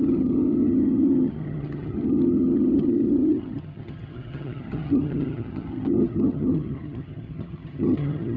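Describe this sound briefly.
Dirt bike engine revving up in repeated surges, its pitch rising through each one, with the throttle backing off briefly in between as it is ridden along a trail.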